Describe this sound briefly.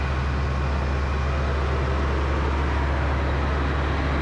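Enclosed Caterpillar diesel generator set running steadily, a loud, even, deep drone.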